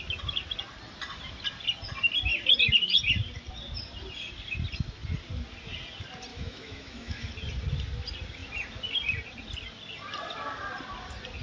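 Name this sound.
bird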